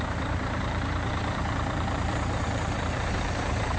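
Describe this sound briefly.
Volvo FH12 420 truck's 12-litre straight-six diesel idling steadily.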